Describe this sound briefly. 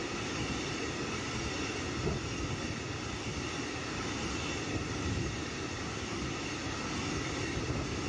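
Freight train of tank wagons rolling past at speed: a steady rumble of steel wheels on the rails.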